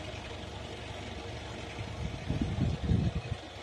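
Wind rumbling on the microphone, with a few stronger gusts buffeting it in the second half.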